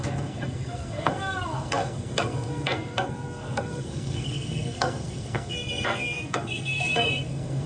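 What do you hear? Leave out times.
Metal spatulas clattering and scraping on a large tawa griddle as chicken pieces sizzle in oil, with runs of rapid strokes and single knocks. A steady low hum runs underneath.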